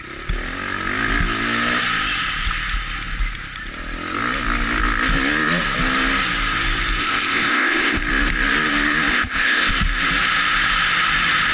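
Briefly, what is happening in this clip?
Motocross bike engine heard close up from the bike's own onboard camera, revving hard and backing off in long swells as it accelerates along straights and slows into corners.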